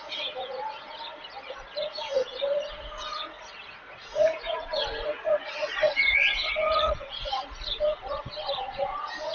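Several birds chirping and calling at once, many short overlapping notes, with one sharp rising chirp standing out about five and a half seconds in.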